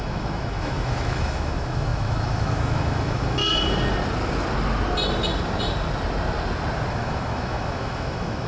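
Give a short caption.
Steady low rumble of car traffic and engines.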